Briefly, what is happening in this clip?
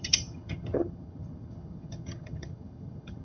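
Plastic shrink-wrap on a book being cut with a small utility knife and picked at with fingernails: scattered sharp clicks and crinkles.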